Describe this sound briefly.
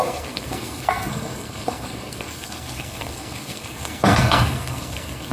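Food being stirred in a cooking pan over a low frying sizzle.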